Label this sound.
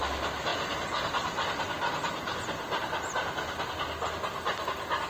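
steam locomotive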